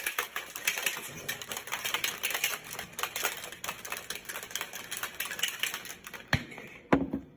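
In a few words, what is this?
shaker bottle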